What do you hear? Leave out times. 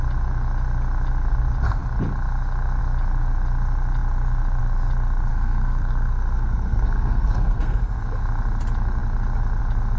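Semi truck's diesel engine idling steadily with a deep, even rumble.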